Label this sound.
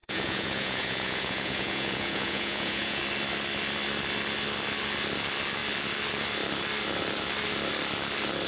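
impact driver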